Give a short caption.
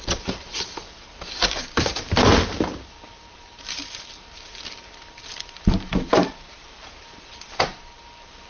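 Unboxing handling noises: cardboard and plastic packaging rustling and crinkling, with several knocks and thumps.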